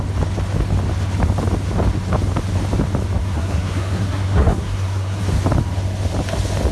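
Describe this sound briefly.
Motorboat running at speed: a steady low engine drone under loud rushing and splashing water from the wake and spray, with heavy wind buffeting on the microphone in frequent gusts.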